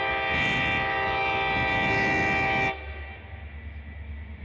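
Air horn on the leading cab car of an approaching Metra push-pull express train, sounding one long, loud chord of several notes for about three seconds before cutting off sharply. It is followed by the low rumble of the train drawing nearer.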